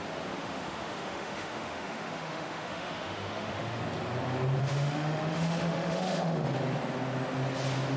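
A motor vehicle's engine running, becoming louder and more prominent about four seconds in, its pitch shifting a little, with a few short hisses on top.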